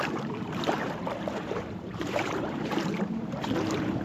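Shallow seawater sloshing and splashing around legs as someone wades, in repeated swishes about once a second, over a faint low steady hum.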